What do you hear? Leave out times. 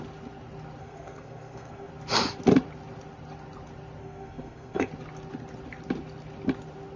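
Shiba Inu eating from a stainless-steel bowl.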